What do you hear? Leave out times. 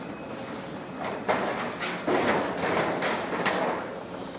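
Demolition excavator's hydraulic grab tearing a building apart: corrugated metal cladding crumpling and scraping, with debris clattering and repeated sharp crashes and cracks.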